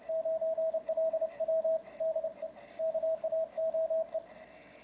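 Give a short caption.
Morse code (CW) signal from an amateur radio receiver, played through a homebrew speaker set in a hard plastic tumbler that resonates near 650 Hz: a single tone keyed on and off in dots and dashes over a faint hiss.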